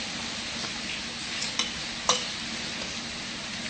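A few light clinks of metal spoons and forks against a glass serving bowl, the sharpest a little past the middle, over a steady hiss of rain.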